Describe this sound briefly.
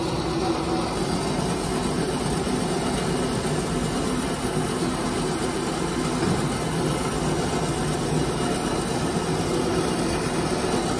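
Factory machinery running with a steady, even drone and hum that never pauses.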